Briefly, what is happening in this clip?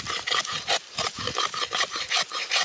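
Knife blade shaving curls down a wooden stick to make a feather stick.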